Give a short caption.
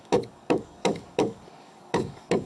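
Hatchet chopping into a peeled round-log timber.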